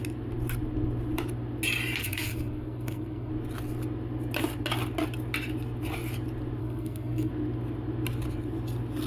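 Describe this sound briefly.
Two steel spatulas chopping and scraping frozen ice cream on a stainless steel cold plate: irregular sharp metal clicks, taps and scrapes, with a short ringing clink now and then, over a steady low hum.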